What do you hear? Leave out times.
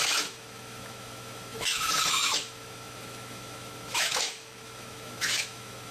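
Jack Russell-type terrier snorting hard with its nose against the carpet.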